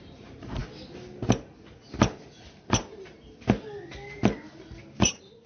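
Knife chopping on a cutting board: sharp, evenly spaced knocks, about one every three-quarters of a second, starting about half a second in.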